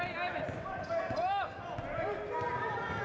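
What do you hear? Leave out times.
Basketball bouncing on a hardwood gym floor amid overlapping shouts and chatter from players and spectators in a large gym. A short steady whistle.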